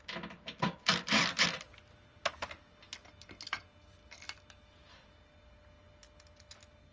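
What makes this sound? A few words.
metal parts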